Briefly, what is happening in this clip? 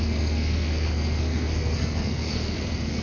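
Steady low engine drone of a train standing at the platform, running at idle, under a constant noisy background.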